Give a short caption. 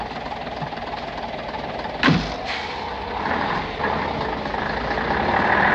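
Vintage bus engine idling.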